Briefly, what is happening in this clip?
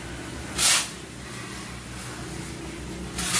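A small engine running steadily.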